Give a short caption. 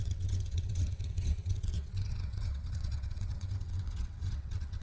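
Corvette C6 Z06's 7.0 L LS7 V8, fitted with a large Lingenfelter camshaft and Melrose headers, idling with an uneven, choppy rumble through its quad exhaust tips.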